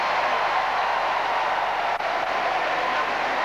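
Audience applauding steadily after a speech.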